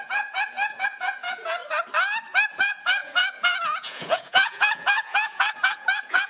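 A teenage boy laughing uncontrollably in a high-pitched, rhythmic fit, about four short bursts a second.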